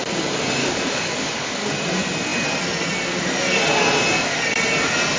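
High-speed air-turbine dental handpiece running with water spray, its bur cutting an abutment tooth on a model: a steady hiss with a thin high whine that grows stronger about three and a half seconds in.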